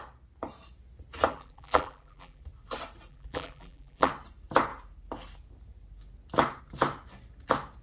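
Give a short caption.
Kitchen knife slicing red and green chili peppers on a wooden cutting board.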